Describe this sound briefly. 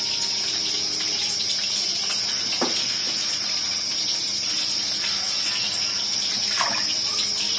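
Cassava pieces frying in hot oil in a wok, a steady sizzling hiss, with a few light knocks of utensils. A constant high insect chirring, likely crickets, runs underneath.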